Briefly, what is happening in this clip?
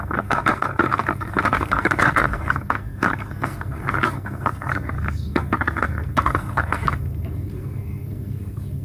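Plastic toy pizza cutter rolling and scraping over plastic pizza slices in a plastic pan.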